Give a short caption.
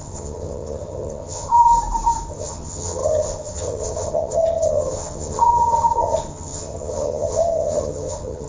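Several caged doves cooing in overlapping phrases.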